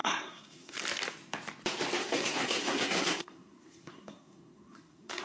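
Plastic pouch of dry pancake mix crinkling and rustling as it is handled and scooped from, in short bursts about a second in and a longer stretch from about two to three and a half seconds, then again near the end.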